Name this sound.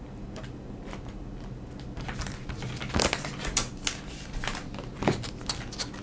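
trading cards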